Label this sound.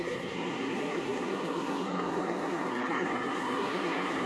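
RC excavator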